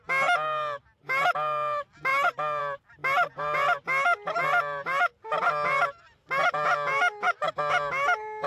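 Loud, rapid goose honking and clucking, one call after another about two or three times a second, with a few short breaks.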